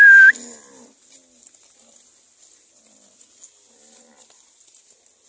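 A short, loud two-note whistle, the second note rising in pitch: a herder whistling to drive a herd of cattle along. Afterwards only faint scattered small sounds.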